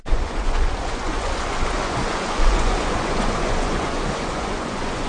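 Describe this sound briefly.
Sea waves washing against a rocky shore, a steady rush of surf with wind rumbling on the microphone.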